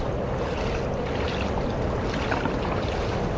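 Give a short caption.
Kayak paddle strokes and water splashing and rushing along the hull as the kayak moves across calm water.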